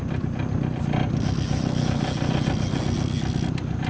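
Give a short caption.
Small boat's outboard motor running steadily at low speed, a constant low drone, with a rushing hiss that comes and goes over it.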